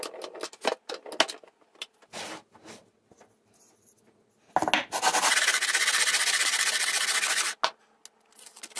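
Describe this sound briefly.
Wooden block rubbed back and forth by hand across a sheet of sandpaper on a flat board: a rasping scrape in long stretches, with short pauses and small knocks between them.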